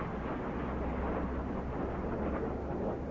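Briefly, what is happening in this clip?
Jet engines of the Red Arrows' BAE Hawk display jets overhead, heard from the ground as a steady, even rumble with no separate bangs or changes.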